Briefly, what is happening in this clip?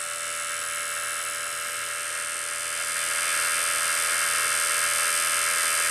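Refrigeration vacuum pump running steadily while pulling a vacuum on an air conditioner's refrigerant lines.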